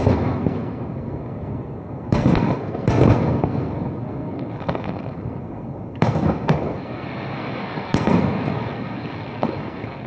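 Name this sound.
fireworks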